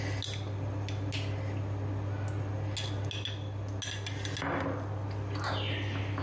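Metal utensil clinking now and then against dishes as pizza toppings are spooned on, with the loudest knock about four and a half seconds in. A steady low hum runs underneath.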